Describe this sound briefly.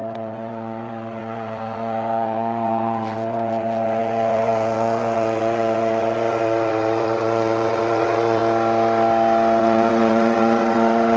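Small engine of a Sanyang-type two-person tea plucking machine running steadily while the machine is worked along the tops of tea bushes.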